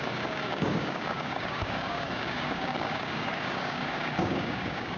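Aerial fireworks shells bursting, with separate booms about a second in, near two seconds and just after four seconds, over a steady wash of background noise.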